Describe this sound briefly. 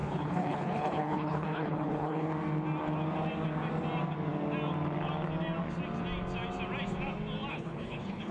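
Several hot rod race cars' engines running hard in a pack, a continuous loud drone that rises and falls in pitch as the drivers accelerate and lift through the bends.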